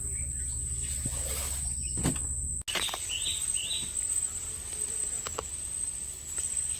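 Mangrove-channel ambience: a steady high-pitched insect drone over a low rumble, with three short rising bird chirps about halfway through and a couple of sharp clicks a little later.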